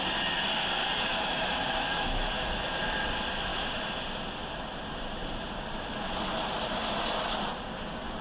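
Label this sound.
car traffic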